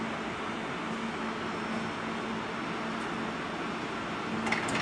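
Steady whirring hum of standing electric trains' onboard equipment, such as air-conditioning blowers and fans, idling, with a few light clicks near the end.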